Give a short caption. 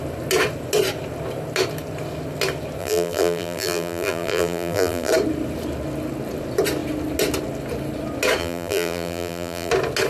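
A utensil stirring chicken simmering in adobo sauce in a metal frying pan, knocking and scraping against the pan in irregular clicks.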